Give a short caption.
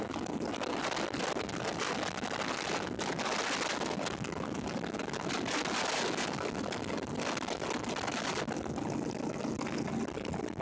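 Cruiser motorcycle riding at road speed: heavy wind noise buffeting the microphone, with the motorcycle's engine running underneath.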